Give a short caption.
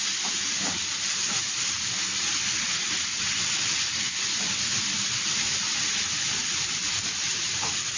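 Sliced bitter gourd, tomato and onion sizzling steadily in oil in a nonstick frying pan while being stirred with a wooden spatula, which knocks and scrapes against the pan now and then.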